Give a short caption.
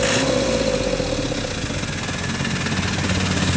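Motor vehicle engine running steadily and loudly.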